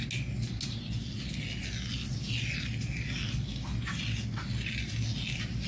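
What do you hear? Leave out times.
Heat transfer vinyl being weeded by hand: the waste vinyl peels off its clear carrier sheet in repeated short, scratchy pulls, with a few sharp clicks, over a steady low hum.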